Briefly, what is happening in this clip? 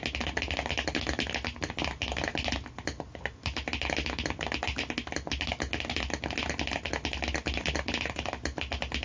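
Fast, continuous typing on a handwired mechanical keyboard: lubed Cherry MX Brown switches with Boba U4T stems in a 3D-printed plate, the whole board taped to cardboard, the keys clacking densely.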